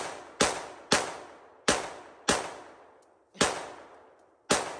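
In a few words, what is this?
gunshot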